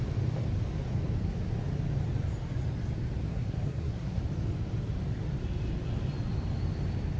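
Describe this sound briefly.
Steady low outdoor rumble of wind buffeting the microphone, mixed with distant city traffic, holding an even level throughout.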